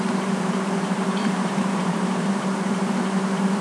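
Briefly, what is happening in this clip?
Steady low hum with an even hiss underneath: background room noise of the recording.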